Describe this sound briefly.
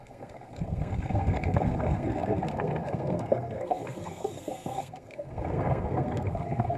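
Underwater sound picked up by a submerged camera.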